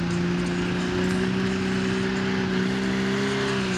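Super stock diesel pulling truck's turbocharged 460-cubic-inch diesel engine held at high revs, the pitch climbing slightly and then sagging near the end.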